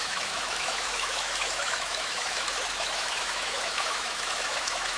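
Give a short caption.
Small, shallow river flowing over rocks: a steady rush of water that is mostly high and hissing, with little low rumble.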